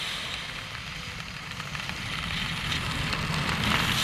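Wind buffeting the microphone of a skydiver's helmet-mounted camera during a parachute descent: a steady, low rumbling rush that grows louder over the last couple of seconds.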